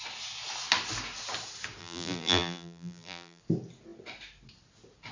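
Crinkling and light knocks as an aluminium foil tray covered in plastic wrap is handled and set down, followed by a few scattered sharp clicks.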